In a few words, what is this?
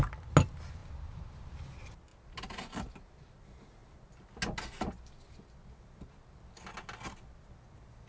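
mallet and chisel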